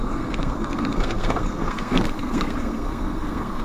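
Riding noise on a cracked concrete road: a steady rumble of wind on the microphone and tyres on the pavement, with a quick run of light clicks about half a second to one and a half seconds in.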